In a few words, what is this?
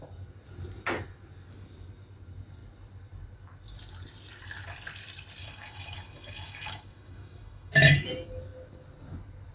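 water pouring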